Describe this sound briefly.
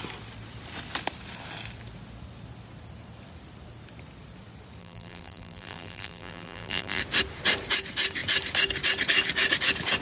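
Rubber-tapping knife shaving a thin strip of bark along the tapping cut of a rubber tree.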